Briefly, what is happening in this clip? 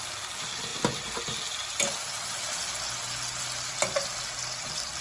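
Chopped onions and tomatoes sizzling in hot oil in a steel pot, stirred with a metal fork that clinks and scrapes against the pot now and then.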